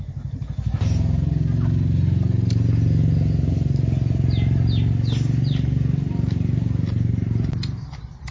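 A motorcycle engine passing close by: it swells in about half a second in, runs loud and steady for several seconds, and fades away near the end.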